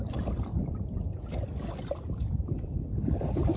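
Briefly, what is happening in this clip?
Wind rumbling on the microphone over moving seawater, with a few faint scattered clicks.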